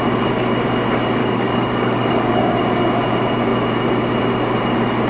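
Steady background noise of a meeting-room recording: an even hiss with a low hum and a faint thin high tone, no distinct events.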